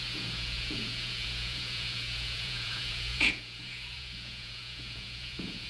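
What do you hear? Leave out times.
Hospital suction unit hissing steadily through a thin suction catheter, clearing a newborn's mouth and airway of secretions.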